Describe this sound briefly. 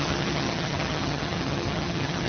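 Strong wind blowing, a steady loud rushing noise with a fluctuating rumble in the low end.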